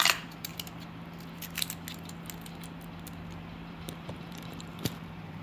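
Metal multi-tool being handled: a short scraping metallic rattle at the start, a few quick clicks about one and a half seconds in and a single click near the end, over a steady low hum.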